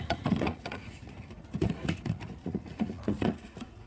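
Snap-on lid of a 16-litre plastic bucket being pried off, its rim popping free in a series of irregular sharp clicks, with a knock as a power drill is set down on a wooden table.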